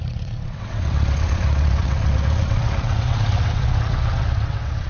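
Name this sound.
light aircraft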